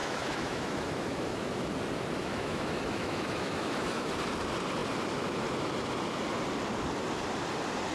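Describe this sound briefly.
Sea surf washing onto a pebble beach, a steady rush.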